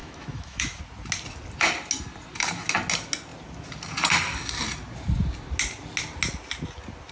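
Knife dicing cheese into small cubes, the blade knocking on the cutting board in irregular sharp taps, one or two a second.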